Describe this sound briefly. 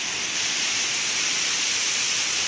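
A tour boat's motor hums steadily over rushing water.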